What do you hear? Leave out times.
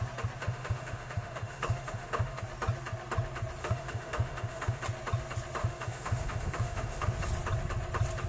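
Single-cylinder diesel engine of a two-wheel hand tractor running steadily with an even, rapid beat as the tractor works through paddy mud.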